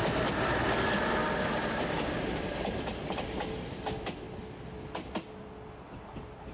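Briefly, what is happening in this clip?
A MÁV Mk48 diesel-hydraulic narrow-gauge locomotive hauling a single carriage approaches, passes close by and draws away, its engine running steadily.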